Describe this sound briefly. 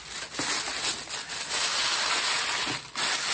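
Hands handling a plastic basket packed with plastic shopping bags: continuous crinkling and rustling with many small clicks, easing off briefly a few times.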